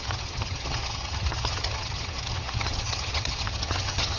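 Charcoal fire crackling and sizzling under a roasting chicken, with sharp pops scattered throughout, over a steady low rumble.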